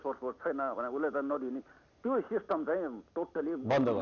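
Speech only: a caller talking over a telephone line.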